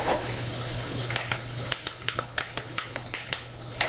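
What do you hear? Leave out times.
Irregular clicks, knocks and clatter of hard plastic and metal parts being handled and fitted on a DIY direct-to-garment printer, over a steady low hum.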